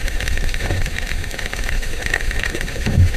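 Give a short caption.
Underwater sound picked up by an action camera in its waterproof housing while a spearfisher swims: a low, muffled rumble of water moving over the housing with occasional knocks.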